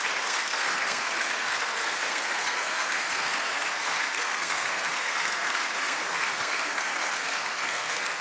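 Audience applauding steadily, a full round of clapping that keeps an even level throughout.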